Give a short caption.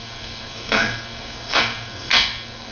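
Hand slaps landing on a person's body: a series of sharp smacks at irregular intervals.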